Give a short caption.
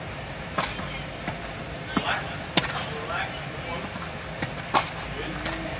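Tennis rally on an indoor hard court: a series of sharp pops as the ball is struck by the rackets and bounces on the court.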